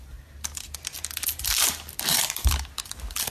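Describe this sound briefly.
A foil Yu-Gi-Oh! booster pack wrapper being torn open and crinkled in the hands.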